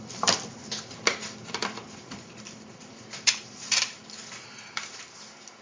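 Small candy-coated gum pellets and fingertips tapping and sliding on a stainless steel tray: a scattering of short, sharp metallic clicks at irregular intervals.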